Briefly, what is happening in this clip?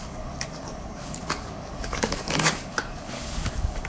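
A small cardboard box being opened by hand: flaps scraping and clicking, with scattered light taps and rustling as the box is handled.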